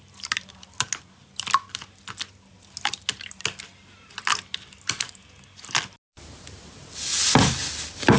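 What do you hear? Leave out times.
Hands squishing slime.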